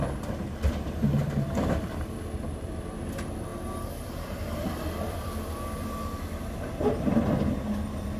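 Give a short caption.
John Deere 350G excavator's diesel engine running steadily while its bucket digs into a rock pile and loads a dump truck.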